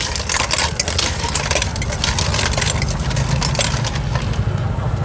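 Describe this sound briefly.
Metal spoon clinking and scraping against a stainless steel bowl as a wet salad of shrimp and cockles is tossed, in quick irregular clinks over a steady low hum.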